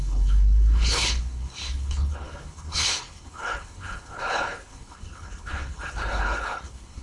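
A man's forceful nasal breathing: two strong, sharp sniffs or snorts about a second and a half apart, with breath blowing on the microphone as a low rumble, then a series of quicker, shorter breaths as his nose is tickled to bring on a sneeze.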